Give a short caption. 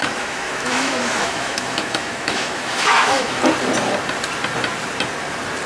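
Handmade fish cakes frying in hot oil: a steady sizzle with scattered sharp clicks and taps.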